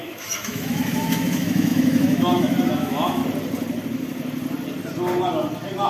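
A vehicle engine starts suddenly about half a second in and runs with a loud, low pulsing, easing off near the end.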